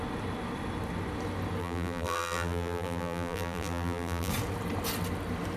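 Soup simmering in a stainless steel pot on a gas burner, a steady low rush, with one short scrape of metal tongs against the pot about two seconds in and a few light clicks after it.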